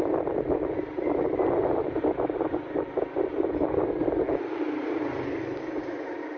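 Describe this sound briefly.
Motorcycle engine running steadily under way, mixed with rushing wind and road noise.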